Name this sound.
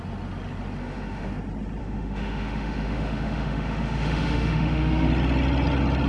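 bus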